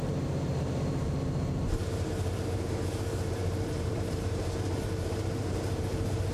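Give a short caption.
EMD F59PH diesel locomotive's 12-cylinder 710 engine running steadily, a deep loud drone, with the rumble of the train rolling on the rails, heard from the cab.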